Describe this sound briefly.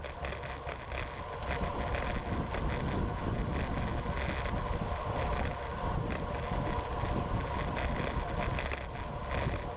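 Steady rush of wind on the microphone of a camera riding on a road bike at about 50 km/h, with the tyres humming on asphalt underneath.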